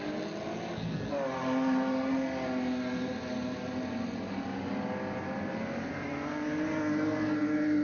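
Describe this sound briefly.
Stock cars racing on a dirt oval: several engines revving hard, their pitch rising and falling again and again as the cars accelerate and lift off around the track.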